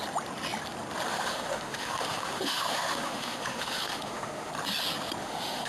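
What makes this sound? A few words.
bait pump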